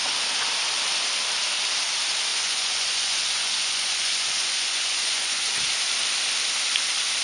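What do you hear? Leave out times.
Water cascading in thin streams down a stone wall, a steady rushing splash.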